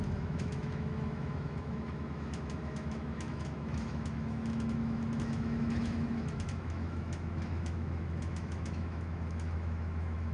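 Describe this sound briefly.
Bus engine and drivetrain heard from inside the passenger saloon while the bus is under way.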